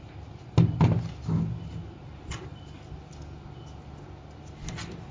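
Hard plastic toy track pieces knocking and clicking as they are handled and pulled apart: a few short knocks, the loudest about half a second in, over a steady low hum.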